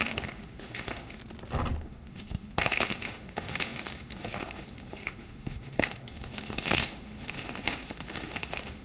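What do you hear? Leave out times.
Dyed gym chalk crushed and crumbled by hand: dry crunching and crackling as chunks break apart into powder, with sharp snaps at irregular moments.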